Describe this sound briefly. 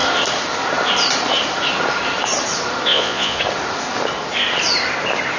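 Small birds calling in the trees.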